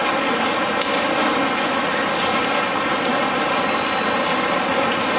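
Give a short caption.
Steady simulated rain falling on a corrugated metal roof and wet wire mesh, an even patter with no let-up.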